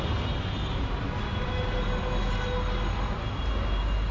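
Busy city street traffic: a steady mix of engines and road noise, with a deep engine rumble that swells from about one and a half seconds in.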